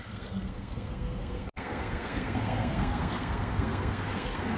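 Wind rumbling on the phone's microphone as a steady low noise. It cuts out for an instant about one and a half seconds in and comes back a little louder.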